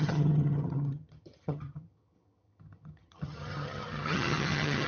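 Electric drill driving thick screws into wood: a short run of about a second, a pause, then a longer run starting about three and a half seconds in.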